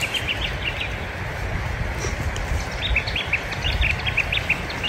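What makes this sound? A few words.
bird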